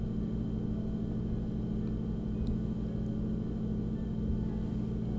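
A steady low-pitched hum, even and unchanging, with a couple of faint ticks about halfway through.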